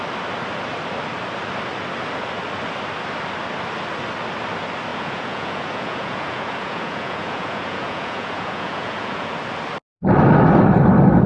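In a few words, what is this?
creek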